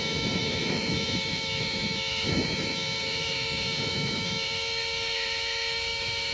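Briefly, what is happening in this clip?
A steady hum of several fixed tones.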